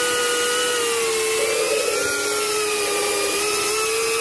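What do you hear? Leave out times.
Brushless motors and ducted propellers of a small FPV cinewhoop drone whining in flight.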